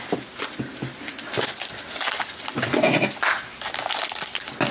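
Thin yellow LDPE plastic blind bag crinkling in the hand as it is cut open with scissors: a scatter of short crackles and snips.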